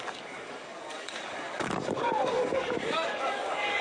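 Ballpark crowd murmur, then one sharp crack of a baseball at home plate about two seconds in, followed by a few smaller claps and crowd voices.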